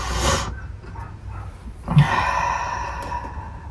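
A faint breathy exhale, then about two seconds in, a longer voiced sigh that fades away.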